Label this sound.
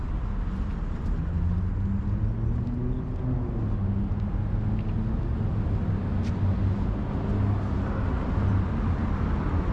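traffic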